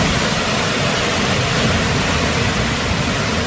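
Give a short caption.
Strong, gusty near-storm wind rushing through the trees and buffeting the microphone with a low rumble.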